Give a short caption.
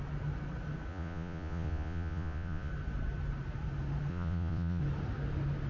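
City street traffic: a steady low rumble of passing vehicles.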